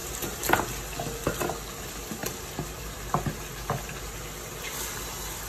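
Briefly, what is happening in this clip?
Marinated chicken pieces sizzling as they go into hot oil and masala in a pan, a steady frying hiss.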